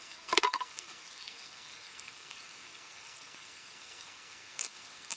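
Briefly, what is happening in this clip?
Thin bamboo strips being worked by hand: a few sharp clicks and snaps.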